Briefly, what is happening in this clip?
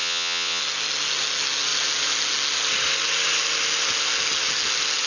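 Angle grinder running with a buffing wheel against an aluminium knife blade: a steady motor whine under the hiss of the wheel polishing the metal.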